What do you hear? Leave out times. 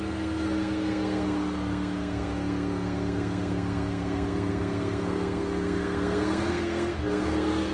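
American muscle car's V8 held at high revs during a burnout, the rear tyres spinning in place and smoking.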